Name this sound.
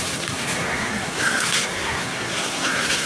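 bird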